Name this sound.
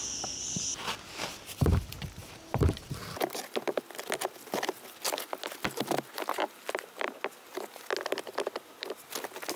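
insects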